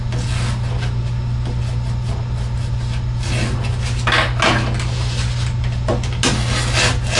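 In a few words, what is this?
knife cutting cardboard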